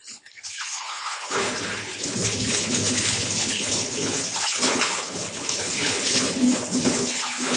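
Kitchen tap turned on and running into a stainless-steel sink, starting about half a second in, with water splashing over a steel tumbler as it is rinsed and held under the stream. The rush is steady with a couple of brief dips.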